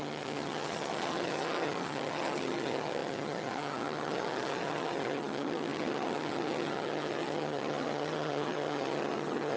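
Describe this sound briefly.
Engines of several dirt-track race cars running at racing speed around the oval, heard as a steady drone.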